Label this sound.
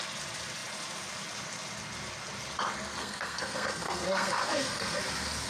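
frying food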